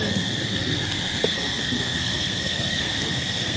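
Insects droning steadily in the background, a constant high, even buzz that does not change.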